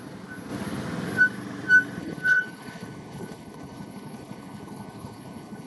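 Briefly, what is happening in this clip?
Outdoor background noise with faint distant voices and traffic.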